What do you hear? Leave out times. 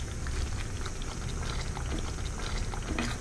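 Thick tomato-and-cashew gravy simmering in a nonstick kadai, bubbling faintly with small scattered pops, while it is stirred with a silicone spatula.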